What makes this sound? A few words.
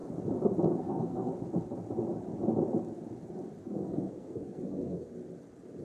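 thunder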